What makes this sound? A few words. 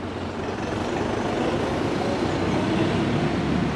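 tractor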